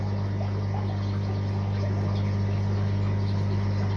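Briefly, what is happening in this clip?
Steady low hum of a sump aquarium's circulation pump with water flowing, heard underwater, with a few faint ticks.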